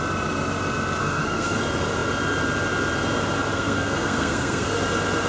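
Fire engine pump running steadily with a high, constant whine, supplying the hose line.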